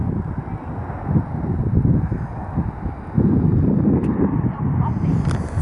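Wind buffeting the camera microphone: a gusty low rumble that grows louder about halfway through, with a few faint clicks near the end.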